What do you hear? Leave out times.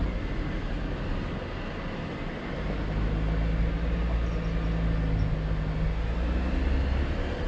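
Jeep Wrangler JL's engine running at low speed as it crawls along a rough dirt trail, with a steady low rumble and its pitch rising and falling a little as the throttle changes.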